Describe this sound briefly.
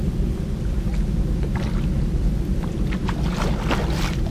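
Wind buffeting the camera microphone as a loud, steady low rumble.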